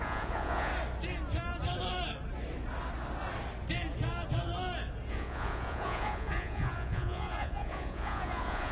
中正區梅花里, Taipei City - occupied
Student activism, Walking through the site in protest, People and students occupied the Executive Yuan
Taipei City, Taiwan, 23 March 2014, 10:01